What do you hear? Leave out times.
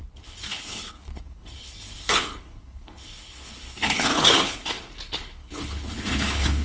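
Plastering trowel scraping and smoothing partly set plaster on a door reveal, in short irregular strokes with metallic scrapes and clinks.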